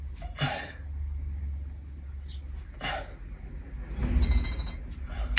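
A man's short, breathy exhales, about one every two and a half seconds, as he bows, prays and punches through the 1,000-punch routine, over a steady low hum. A sharp slap of palms coming together near the end is the loudest sound.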